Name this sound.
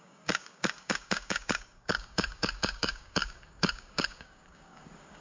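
airsoft pistol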